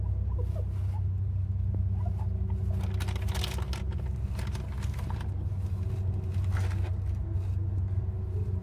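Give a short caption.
Guinea pigs moving about in wood-shaving bedding on a plywood cage floor: scattered rustles and scratches and a few sharp clicks.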